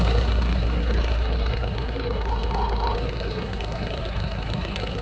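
Engine of an old Ford 4500 backhoe running steadily under hydraulic load as the digging arm is worked; the level drops slightly about three seconds in.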